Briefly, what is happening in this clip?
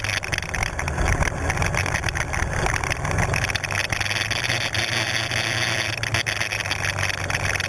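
Kymco 250 sport quad's engine running steadily at low speed on a dirt track.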